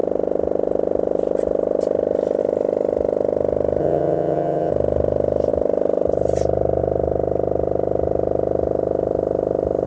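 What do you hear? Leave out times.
Sound Town Ares 10-inch subwoofer playing a steady low bass tone at large cone excursion, heard as a loud drone with many overtones.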